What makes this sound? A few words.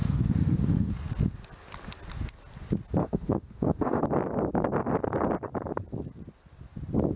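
insects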